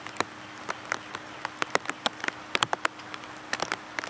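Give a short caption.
Steady rain falling on leaves, an even hiss dotted with many sharp, close drop taps at irregular moments.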